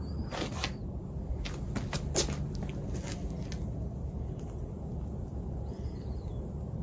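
Propane crucible furnace burner running with a steady low rush. Over it come a few sharp clicks and scrapes of steel tongs against the crucible in the first few seconds, then it settles to the burner alone.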